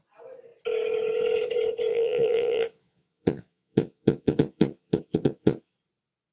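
Telephone line tones for an outgoing call. A steady dial tone lasts about two seconds, then comes a quick run of about ten touch-tone dialing beeps as a number is keyed in. Near the end a second two-second tone sounds: the line ringing the called number.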